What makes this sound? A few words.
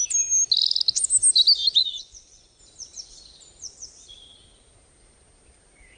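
bird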